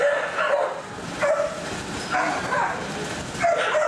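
Other shelter dogs barking repeatedly in the kennels, a string of short, irregular barks.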